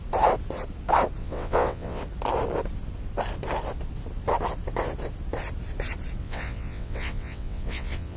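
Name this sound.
marker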